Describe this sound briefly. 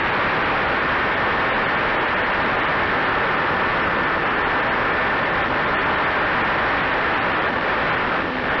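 Electric motor and propeller of a ParkZone T-28 Trojan RC plane running at high throttle, heard from a camera mounted on the plane. A steady high motor whine sits over a loud, even rush of propeller wash and airflow.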